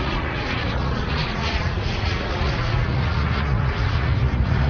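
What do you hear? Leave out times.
Small gas-turbine engine of a 1/5-scale Skymaster F-16 radio-controlled model jet running loud as the jet flies its display.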